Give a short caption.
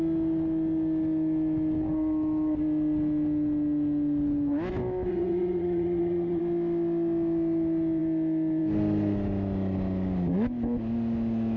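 Porsche 911 GT3 flat-six exhaust note through an Akrapovic full titanium exhaust, on the move. The note climbs steadily in pitch through a long pull.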